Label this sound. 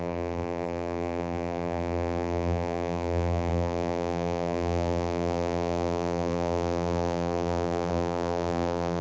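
river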